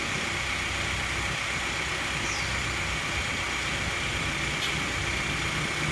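Steady mechanical hum like an idling engine, with a low rumble and a faint high tone, unchanging throughout.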